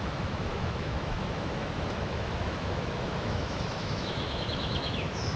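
Steady rush of the river rapid. About halfway through, a songbird sings one short phrase: a fast high trill, a slightly lower trill, then a quick high falling note.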